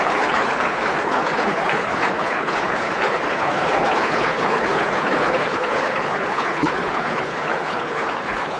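A large hall audience applauding, steady clapping that tapers off near the end.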